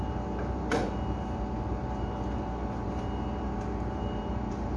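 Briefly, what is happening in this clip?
Steady hum of the Sanyo refrigerator's machinery running, with a few sharp metallic clicks and knocks as the sheet-metal control box cover is handled and screwed back on.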